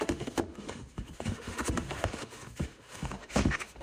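Cardboard shipping box handled and opened by hand: flaps and sides knocking and scraping in a quick, irregular run of taps, with plastic air-cushion packing rustling near the end.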